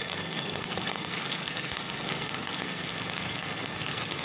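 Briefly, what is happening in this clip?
Stick (shielded metal arc) welding arc burning on a steel plate as a zigzag weave bead is run: a steady hiss with frequent sharp pops.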